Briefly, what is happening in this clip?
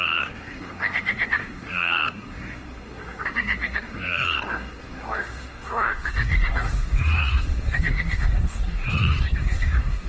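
Frogs calling over and over.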